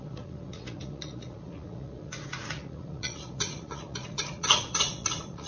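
A metal utensil scraping and tapping against a small ceramic bowl to knock cornstarch out into a pot: a run of sharp, irregular clicks that starts about two seconds in, over a steady low hum.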